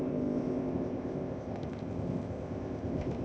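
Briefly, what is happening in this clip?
A vehicle running steadily, a low rumble with a faint constant hum, and an occasional light click.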